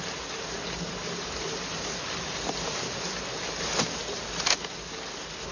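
Steady buzzing hum under a faint hiss, with two short sharp clicks about four and five seconds in.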